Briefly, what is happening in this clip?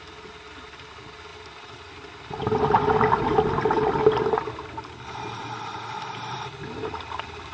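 Scuba diver breathing through a regulator underwater.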